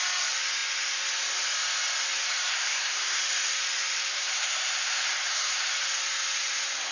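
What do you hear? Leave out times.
Steady wind rush and engine drone inside a light aircraft's cockpit in flight on an aerotow, with a faint steady hum under the hiss.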